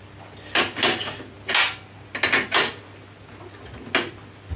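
Metal tools and router bit clinking against the router's collet and body during a cutter change: a handful of sharp clicks and knocks at irregular intervals, with a soft low thump near the end.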